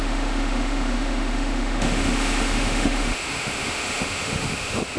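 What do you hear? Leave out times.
Challenger WR9740 windrower running.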